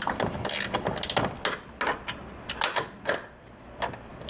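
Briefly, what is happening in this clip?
12 mm ratcheting wrench clicking in short, irregular bursts of rapid clicks as it backs a bolt out of the liftgate arm mount.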